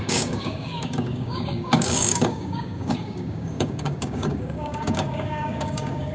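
Socket ratchet clicking in short runs as the bolts holding a power window regulator motor are tightened inside a car door, with a louder burst of fast clicks about one and a half seconds in.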